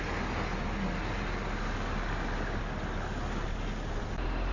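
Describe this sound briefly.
Komatsu crawler bulldozer working, its diesel engine running under load as it pushes dirt, the engine note wavering up and down.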